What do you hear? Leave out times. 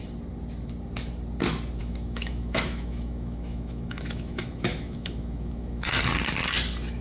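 A small deck of cards being shuffled by hand.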